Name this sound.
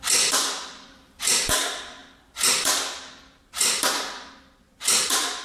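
airsoft pistol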